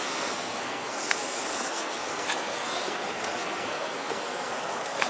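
Stream water rushing steadily over a rock ledge, with a few faint clicks.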